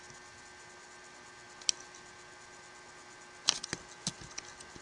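Computer keyboard and mouse clicks as text is selected and copy-pasted: one click about two seconds in, then a quick run of taps and clicks from a little before four seconds on. A faint steady electrical hum runs underneath.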